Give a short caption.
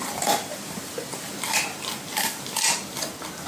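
Dog chewing a carrot.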